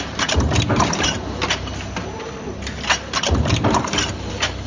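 Transfer stamping press running a deep-drawing die line: a steady machine hum, with a low press-stroke thud about every three seconds followed by a rattle of metal clicks and clacks as the transfer fingers grip and shift the drawn parts between stations.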